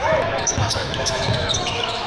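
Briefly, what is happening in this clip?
Live gym sound of a basketball game: a basketball bouncing on a hardwood court, with untranscribed voices of players and spectators, all echoing in a large hall.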